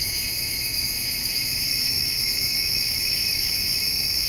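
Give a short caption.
Steady, unbroken evening chorus of crickets and grasshoppers trilling, in two steady pitch bands, one high and one lower, with no pauses.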